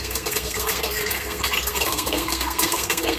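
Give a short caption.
Thick cooked dal (mashed lentils) being poured from a pressure cooker into a metal pot of cooked vegetables: a wet, slow pour with many small irregular splats.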